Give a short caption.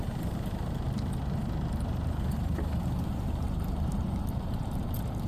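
Boat motor running steadily at low speed, a low even hum under the scene.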